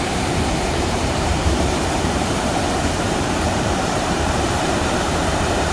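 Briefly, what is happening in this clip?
Mountain stream rushing and splashing as it pours in small cascades over rock ledges into a pool: a loud, steady sound of falling water.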